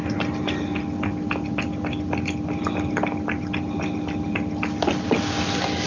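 Cat lapping a creamy white food from a saucer: faint, quick wet tongue clicks, several a second.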